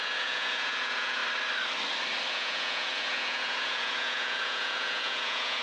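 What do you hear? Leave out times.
Steady drone of a small single-engine propeller plane's engine and propeller in cruise, heard from inside the cockpit.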